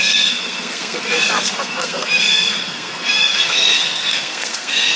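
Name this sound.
monkey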